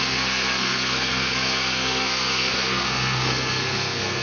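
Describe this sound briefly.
Milling machine side-roughing a metal block with a long end mill under flood coolant: steady spindle and cutting noise.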